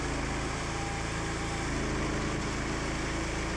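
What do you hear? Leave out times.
An engine running steadily.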